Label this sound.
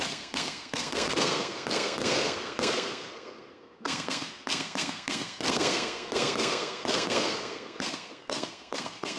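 fireworks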